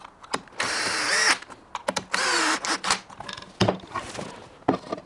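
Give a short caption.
Cordless drill/driver driving screws into the pre-fitted quick-fit fittings that join the laminated cabinet panels, its clutch set at 14 so it does not over-tighten.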